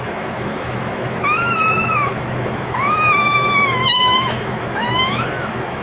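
Kitten mewing three times while its mother cat play-wrestles with it: high, drawn-out cries, the middle one the longest and loudest, the last one rising.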